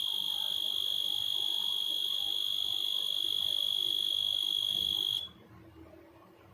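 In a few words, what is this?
sealing machine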